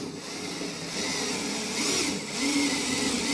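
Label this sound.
cordless drill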